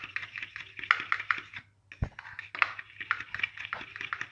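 A spoon clicking rapidly against a bowl as cream is beaten, about five strokes a second. The strokes stop briefly about two seconds in, with one dull thump, then resume.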